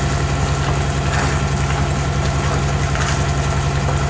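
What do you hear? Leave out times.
Thick beetroot halva bubbling in a pan while a wooden spoon stirs and scrapes through it a few times, over a steady low hum.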